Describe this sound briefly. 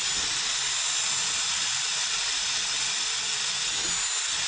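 Electric drill with a wire cup brush, its trigger locked on, scouring rust off a steel hatchet head: a steady, loud scratchy hiss over a thin motor whine.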